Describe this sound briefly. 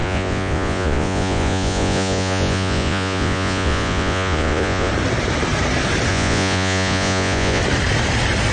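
City street traffic: a steady hum of passing vehicles.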